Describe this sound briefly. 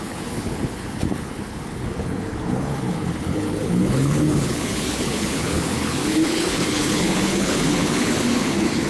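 Urban traffic noise.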